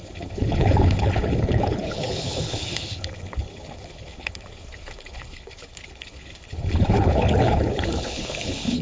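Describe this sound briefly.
Scuba diver breathing through a regulator underwater.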